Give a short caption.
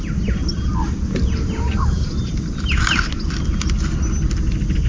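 Scattered bird chirps over a low, steady rumble of wind.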